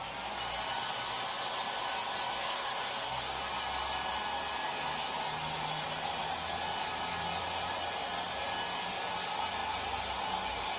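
Electric hot-air dryer switched on and running steadily, blowing on fresh paint to dry it before the next stencil layer goes on.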